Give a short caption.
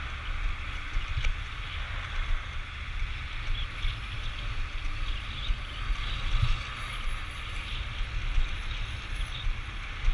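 Wind rushing over an action camera's microphone on a moving rider, with a steady low rumble and road noise.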